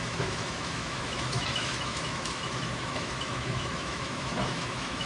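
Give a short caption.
Steady sizzling hiss of salmon fillets frying in a skillet, with a few light clicks of a spoon stirring in a small bowl.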